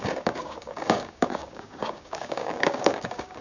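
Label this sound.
plastic packaging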